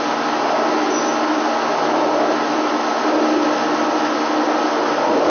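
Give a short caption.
Steady drone of an aircraft overhead.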